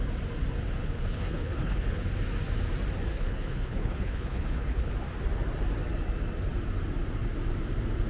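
Steady street traffic: a continuous low rumble of buses and cars moving along a busy city road.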